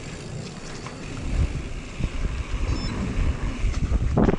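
Wind buffeting the helmet-mounted camera's microphone as a mountain bike gathers speed down a dirt trail, the rumbling getting much heavier about one and a half seconds in. A sharp rattle from the bike comes near the end.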